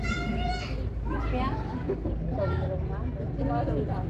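A group of voices, mostly high-pitched women's voices, talking and calling out over one another in short, lively bursts.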